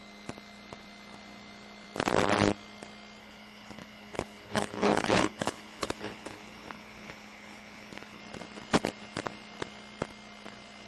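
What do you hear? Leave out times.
Audio of an analog FPV video link: a steady hum under a faint whine that wavers slowly up and down in pitch, broken by several loud bursts of static and scattered crackles.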